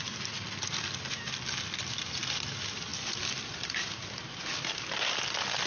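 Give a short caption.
Dry fallen leaves crackling and rustling under the feet of walking macaques.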